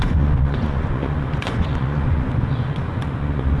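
A metal crutch tapping on asphalt a couple of times as a boy hobbles along, over a steady low rumble.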